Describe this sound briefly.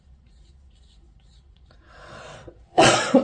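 Felt-tip pen writing on a sheet of paper.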